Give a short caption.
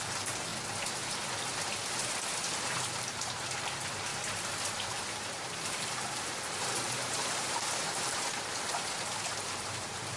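Steady rain falling and pattering on surfaces, an even hiss of drops.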